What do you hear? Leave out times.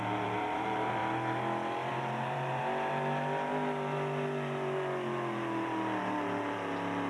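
Supercharged engine of a modified 4x4 pulling truck.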